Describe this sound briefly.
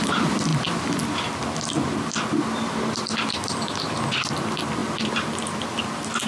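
A young Korean shorthair kitten eating wet food from a saucer.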